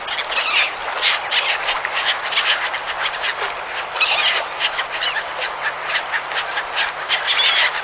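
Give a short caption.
A flock of seagulls calling, many overlapping squawks and cries in a dense chorus.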